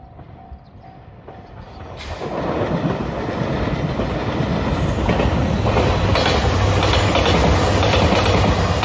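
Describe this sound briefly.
A JR Shikoku 8600 series electric limited express passing close by, wheels clattering over rail joints with a steady high tone above them, fading as it moves away.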